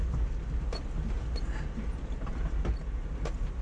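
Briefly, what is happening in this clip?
Vehicle driving along a rough dirt track: a steady low rumble of engine and tyres, with a few sharp knocks and rattles scattered through it.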